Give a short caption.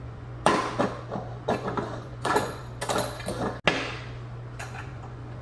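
Metal clinks and knocks as a mini keg's screw-in lid, with its dip tube attached, is handled, set into the keg's opening and turned down by hand: a handful of separate knocks spread out.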